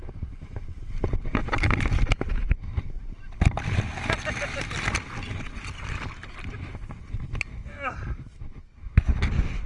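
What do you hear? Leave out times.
Husqvarna dirt bike engine running and revving, its pitch stepping up and down through gear changes.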